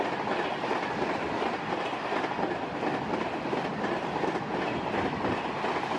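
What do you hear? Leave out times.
LHB passenger coaches of an express train rushing past at about 130 km/h: a loud, steady roar of wheels and air, with the wheels clattering over rail joints.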